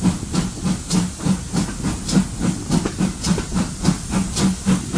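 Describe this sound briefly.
Steam locomotive exhaust beats chuffing over a steady hiss as the train pulls away.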